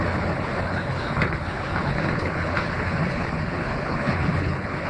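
R160B subway car with Alstom propulsion running at speed, heard from inside the car: a steady rumble of wheels on rail with a few sharp clicks.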